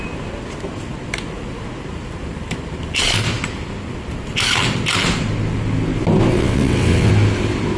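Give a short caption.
Scattered clicks and knocks as an angle grinder's plastic housing and small metal parts are handled and set down on a workbench.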